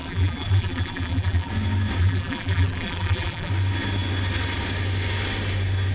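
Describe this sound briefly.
Freight train rolling past: a loud, steady heavy rumble from the train and its cars.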